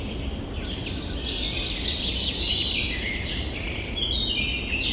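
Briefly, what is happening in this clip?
Many birds calling and chattering together in dense, high-pitched waves, over a steady low background rumble.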